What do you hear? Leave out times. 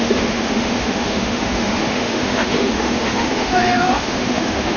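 Shallow mountain stream running steadily over rocks, a continuous rush of water.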